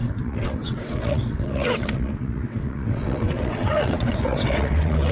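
RC4WD TF2 scale crawler's electric motor and gears whirring in a ratchety zip as it crawls slowly over a wooden board, with its tyres and chassis scraping and one knock about four seconds in as it drops off the board.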